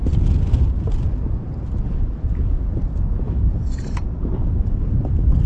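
Strong wind buffeting the microphone: a loud, steady low rumble. Short hissy splashes of choppy water against the inflatable boat come through about half a second in and again about three and a half seconds in.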